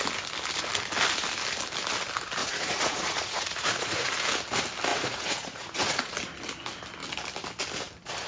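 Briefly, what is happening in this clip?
Thin plastic drill packets crinkling and crackling steadily as they are handled and folded up by hand.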